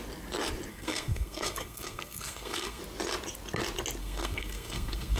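Close-miked chewing of a mouthful of food, with short crunchy chews about twice a second. A couple of sharper clicks come from a fork on a plate.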